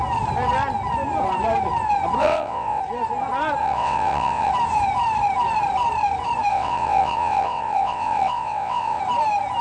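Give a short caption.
Fire engine siren in a rapid yelp.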